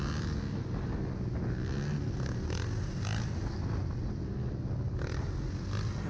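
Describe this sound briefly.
Several dirt bike engines running and revving up and down as the bikes ride along in a pack, heard close from a moving bike.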